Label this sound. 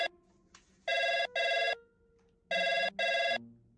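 telephone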